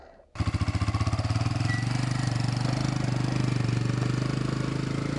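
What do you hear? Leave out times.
ATV engine running steadily.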